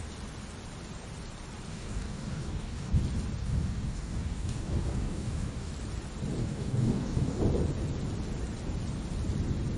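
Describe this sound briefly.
Steady pouring rain with rolling thunder.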